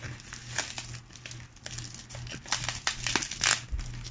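Paper flyer and cardboard wrapping crinkling and rustling in irregular bursts as a taped parcel is unwrapped by hand, with a dull low bump near the end.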